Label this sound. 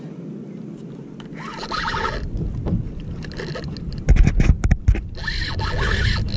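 water splashing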